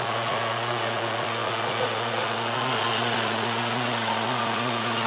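LG microwave oven running on a cooking cycle: a steady low hum over an even rush of fan noise.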